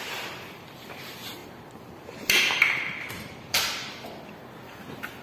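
Two sharp knocks with a short ring, about a second apart in the middle, with a few fainter ticks and clicks of things being handled.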